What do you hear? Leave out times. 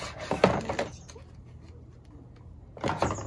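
Hard plastic parts of a toy play-kitchen sink being handled and fitted together: the basin, faucet unit and tray knocking and clattering in irregular thunks, with quiet gaps between.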